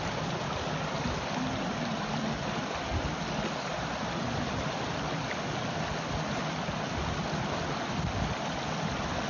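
Shallow stream running over stones and shingle where it spreads onto a pebble beach: a steady rush of water.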